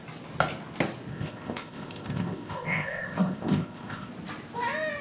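A cat meowing faintly twice, about two seconds apart, each meow rising and then falling in pitch, with a few soft clicks and knocks between.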